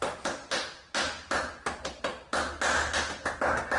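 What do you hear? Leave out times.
Hand clapping.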